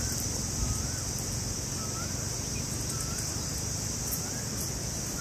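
Steady high-pitched insect drone, with a bird repeating a short whistled note that rises and then falls, about once a second.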